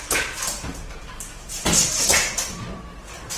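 Jack Russell terrier giving several short, sharp yips and barks while excitedly chasing a balloon.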